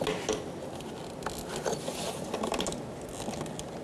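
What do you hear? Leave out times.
Gloved hands working a plastic wiring-harness clip loose under the engine's intake duct: scattered small clicks, taps and rustles.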